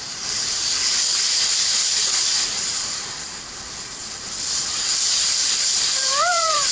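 Ocean surf washing in, swelling twice in a steady hiss, after about half a second of silence. Near the end, a short cry that rises and falls in pitch.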